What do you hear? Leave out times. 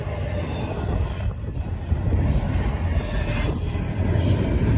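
Double-stack intermodal freight train's well cars rolling past close by.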